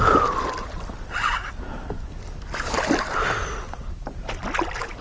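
A hooked red drum splashing and thrashing at the water's surface beside a kayak, in several separate bursts of splashing.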